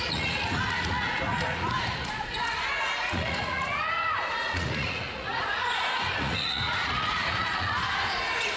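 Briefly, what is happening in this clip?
Echoing voices of players and spectators calling and cheering in a large gym, with a volleyball being hit and bouncing on the hardwood court.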